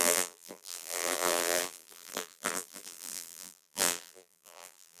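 Polystyrene foam packing blocks rubbing and scraping against each other and the box as they are pulled out, in several noisy bursts, the sharpest one about four seconds in.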